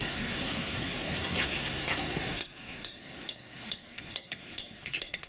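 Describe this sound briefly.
Hammers striking cold chisels, chipping the hardened sandy crust off a cannon recovered from the seabed: a rapid, irregular run of sharp metallic taps after a denser scraping start.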